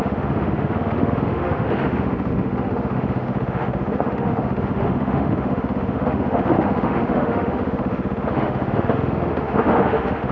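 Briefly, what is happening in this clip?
KTM enduro motorcycle engine running steadily at low revs, with scattered short bursts of rough noise over it.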